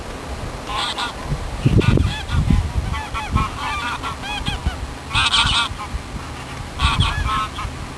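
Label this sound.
geese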